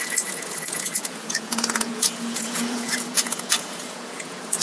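Spatula scraping and tapping inside a glass flask to knock dry tin(IV) iodide crystals out into a glass beaker: quick, irregular light clicks and glassy tinkles that thin out near the end.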